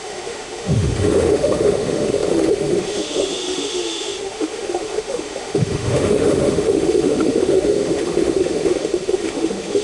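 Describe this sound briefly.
Scuba divers breathing through regulators underwater.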